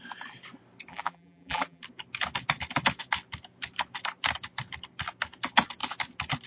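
Typing on a computer keyboard: a few scattered keystrokes, then a fast, continuous run of keystrokes from about one and a half seconds in.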